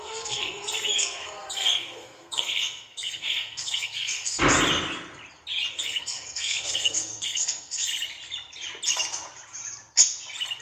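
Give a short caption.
Budgerigar chattering: a continuous stream of rapid chirps and scratchy squawks.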